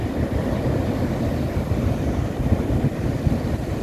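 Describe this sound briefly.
Ocean surf breaking and washing in among shoreline boulders, a steady low rumble.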